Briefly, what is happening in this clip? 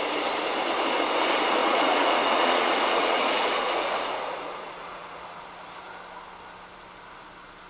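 A passenger train running past on the track.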